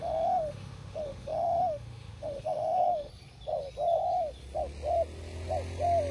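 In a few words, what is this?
dove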